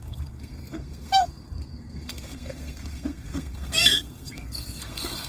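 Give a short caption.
Black swans calling.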